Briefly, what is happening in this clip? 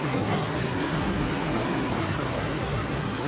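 Steady rushing noise, with a fluttering low rumble underneath, as of wind on the microphone; no distinct events stand out.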